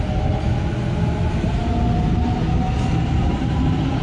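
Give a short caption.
Double-deck electric passenger train pulling away: the traction motors whine, rising slowly and steadily in pitch as it gathers speed, over a low rumble of wheels on rail.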